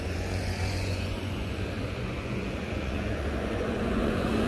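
Street traffic with buses running past: a steady engine hum under road noise, growing a little louder with a new held engine tone near the end as a bus passes close by.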